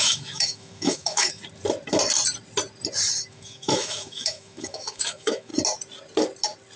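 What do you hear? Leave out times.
Hands mixing and kneading a damp radish-and-flour dough in a steel bowl: irregular knocks, taps and scrapes of hands and dough against the metal.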